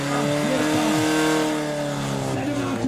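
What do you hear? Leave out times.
A portable fire pump's engine running at high revs under load while it drives water through the attack hoses. Its pitch holds steady, lifts slightly.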